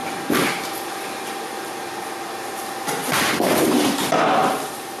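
Clunks and scraping as a ride-on lawn mower is heaved over onto its side on a concrete floor, a burst of clatter lasting about a second and a half, starting about three seconds in.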